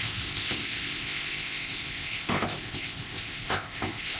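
Stir-fried noodles, vegetables and prawns sizzling in a hot wok with a steady hiss as they are tossed, with a few sharp scrapes of a metal ladle against the wok in the second half.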